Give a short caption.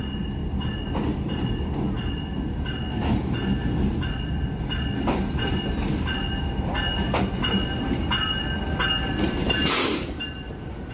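A diesel-hauled passenger train, the Jaffar Express, arrives and rolls slowly past along the platform. Its locomotive rumbles and its wheels click over the rail joints.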